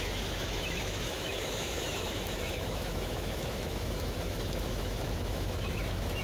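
Steady rushing and splashing of flood water as an SUV's tyres plough through a flooded street.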